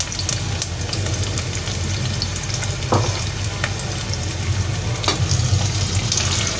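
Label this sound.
frying onions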